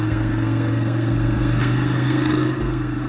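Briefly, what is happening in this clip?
Suzuki Steed 400 V-twin engine, running on a single carburettor, pulling the bike along at a steady road speed.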